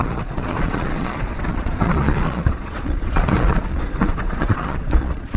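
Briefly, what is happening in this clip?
Mountain bike on a wet, muddy downhill trail: a steady rush of tyre and wind noise with many clicks and rattles from the bike.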